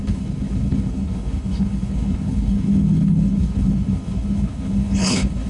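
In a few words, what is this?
room tone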